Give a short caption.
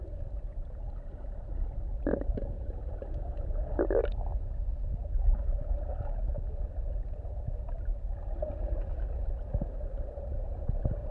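Underwater sound picked up by a submerged camera: a muffled low rumble of water moving around the camera, with a faint steady hum and scattered clicks and gurgles.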